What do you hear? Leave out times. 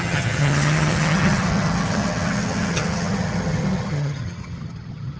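Off-road vehicle engine revving hard in deep mud.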